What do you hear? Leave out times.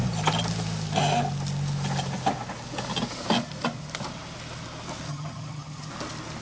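Jeep TJ engine climbing a steep off-road track.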